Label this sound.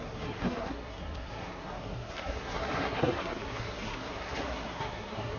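ocean waves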